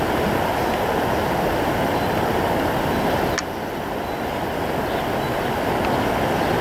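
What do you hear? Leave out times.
Steady rush of flowing river water.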